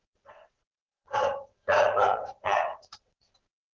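A dog barking in the background: three short barks in quick succession, starting more than a second in.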